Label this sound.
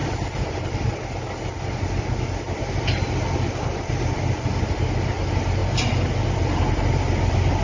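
engine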